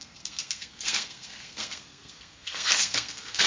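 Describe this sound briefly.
Plastic packaging crinkling and rustling in several bursts as clothes are handled and unwrapped from a plastic mailer bag.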